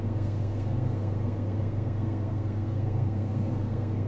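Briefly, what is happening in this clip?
Steady low mechanical hum of room equipment.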